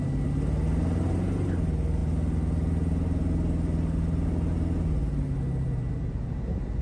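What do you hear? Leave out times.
1967 Camaro's 350 V8 with dual exhaust, heard from inside the moving car.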